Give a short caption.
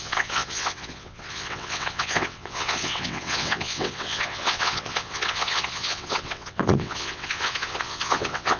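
Yellow paper mailing envelope being slit with a folding knife and torn open by hand, with continuous crinkling and tearing of paper.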